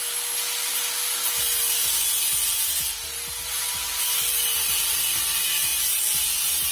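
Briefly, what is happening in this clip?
Electric angle grinder running at full speed with its abrasive disc ground into steel: a steady motor whine under a harsh, continuous grinding hiss. The whine sags briefly a few times as the disc is pressed into the work.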